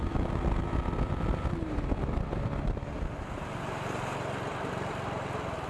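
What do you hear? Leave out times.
Motorcycle engine pulling up through the gears under wind noise.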